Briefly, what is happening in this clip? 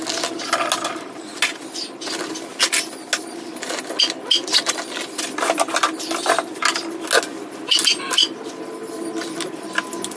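Small objects, among them a plastic phone stand, being picked up and set down on a desk: scattered light clicks and taps over a faint steady hum.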